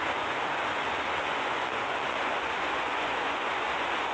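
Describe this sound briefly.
Steady hiss of rain falling, an even rushing sound without distinct drops or bird calls.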